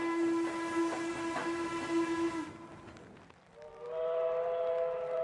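Steam whistle of No. 1309, a 2-6-6-2 Mallet steam locomotive, blowing a long blast that breaks off briefly near the start and ends just under two and a half seconds in with a slight fall in pitch. After a short lull a different steam whistle sounds a steady chord from about three and a half seconds in.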